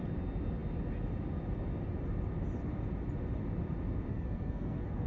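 Steady drone inside an airliner cabin in flight, engine and airflow noise heavy in the low end with a faint high whine, as the plane descends on approach.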